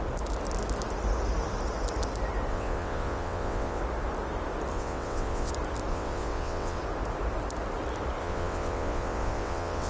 Utena, Lithuania, electro-sonic forest
electro-sonic atmospheres in a forest. captured with conventional microphones and electromagnetic listening antenna Priezor
3 May 2018, ~16:00